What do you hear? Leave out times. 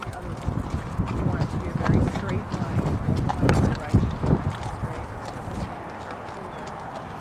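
Hoofbeats of a grey Lipizzan horse trotting on the arena's dirt footing.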